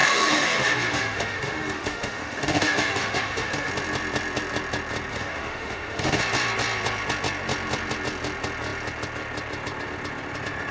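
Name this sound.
motorcycle engine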